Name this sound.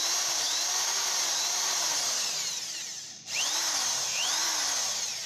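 electric drill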